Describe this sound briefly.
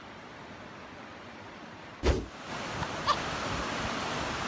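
Steady rushing noise of a waterfall.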